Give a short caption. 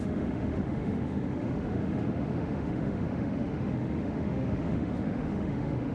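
Steady cabin noise inside an Airbus A321-200 airliner on its approach: the drone of the engines and the airflow, with a faint whine that wavers slightly in pitch.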